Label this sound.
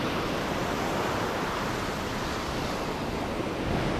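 ocean surf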